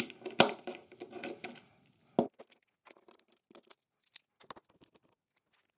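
Hand screwdriver working the screws that hold an MDF sub-fence to a table saw fence. A dense run of scraping clicks lasts about two seconds, with one sharper click about half a second in, followed by scattered light ticks and knocks.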